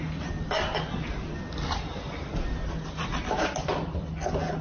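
Kitchen knife slicing tomatoes on a cutting board: a few scattered taps and scrapes of the blade against the board, over a faint steady hum.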